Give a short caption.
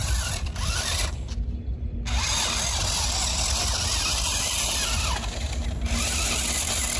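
Electric motors and plastic gearboxes of a toy RC rock crawler whirring, the whine rising and falling as the throttle changes, with the truck flipped over in sand.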